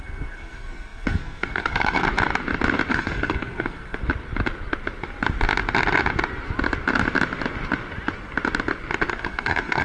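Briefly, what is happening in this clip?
Aerial firework shells bursting overhead.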